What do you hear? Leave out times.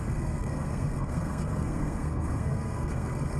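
Steady in-cabin road and engine noise of a Chevrolet Astra cruising at highway speed, a low rumble of engine and tyres.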